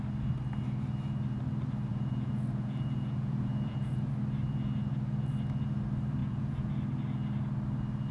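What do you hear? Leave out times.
Claas Lexion 740 combine harvester running steadily under load while cutting wheat, a steady low engine drone.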